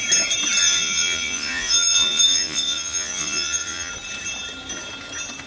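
Bullock carts rolling past: bells on the bullocks jingling steadily, with hooves clopping and the wooden cart wheels rattling, growing fainter from about two and a half seconds in.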